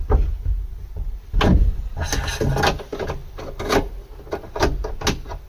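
Wing mirror being worked loose and lifted off a Ford Mondeo Mk5's front door: a run of knocks, clicks and rattles of plastic and metal against the door frame, the loudest knock about one and a half seconds in.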